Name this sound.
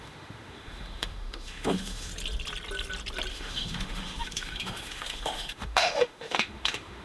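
water tap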